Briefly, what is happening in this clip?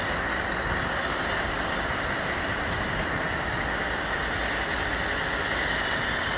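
Steady mechanical drone from parked refrigerated trucks, their engines and refrigeration units running in an even, unchanging hum.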